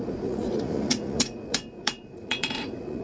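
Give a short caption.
Hand hammer striking hot steel on an anvil as a flint striker held in tongs is squared up: a run of irregularly spaced blows, about nine, several ringing briefly.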